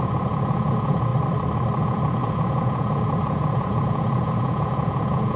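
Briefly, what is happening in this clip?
Cummins ISL9 280 hp inline-six diesel of a 2011 NABI 416.15 (40-SFW) transit bus, heard from on board, running steadily with its engine fans on. A low, even drone with a constant higher whine above it, with no change in revs.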